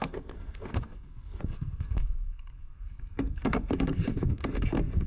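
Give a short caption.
Plastic clicks, knocks and scraping from the battery compartment of a Makita cordless lawnmower as its lid is opened and an 18V Makita battery pack is slid into its slot.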